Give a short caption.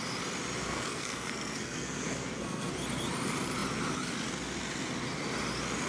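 Electric 1/10-scale RC dirt oval race cars with 17.5-turn brushless motors running laps, their motors whining up and down again and again as the cars pass and accelerate, over a constant noise with voices in the background.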